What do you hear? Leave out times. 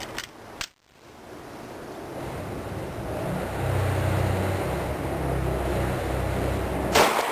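Single shots from an FN FNX-45 .45 ACP pistol fired slowly.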